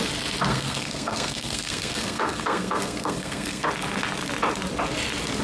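Spicy fried rice sizzling on a hot pan while a metal spoon scoops and stirs it, with a string of short clicks and scrapes from the spoon against the pan.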